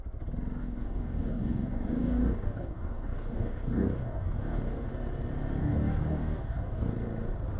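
Single-cylinder adventure motorcycle engine running while riding, its pitch wavering a little up and down with the throttle.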